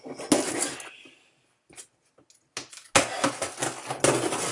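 Cardboard shipping box being opened by hand: a small blade slitting the packing tape, with cardboard scraping and rustling. There is a short noisy stretch about half a second in, then a longer, louder one from about three seconds in.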